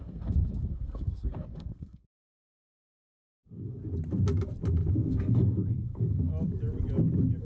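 Steady low rumble of boat and wind noise on open water, with scattered knocks and handling bumps. The sound drops out to dead silence for about a second and a half in the middle, then the rumble returns.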